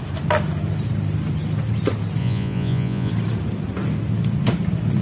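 Four short, sharp knocks at irregular intervals from a climber's rope loop and boots against a palm trunk, over a faint low hum.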